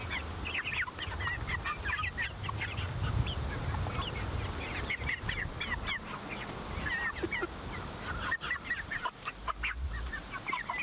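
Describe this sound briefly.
A flock of young Barred Rock chickens clucking and chattering continuously, many short calls overlapping, while they forage on grass.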